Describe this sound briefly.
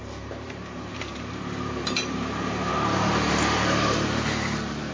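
Aerosol injector cleaner spraying through its straw into a motorcycle throttle body to wash out carbon deposits.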